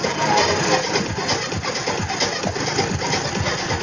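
Vehicle engine idling close by, a steady rapid low thudding.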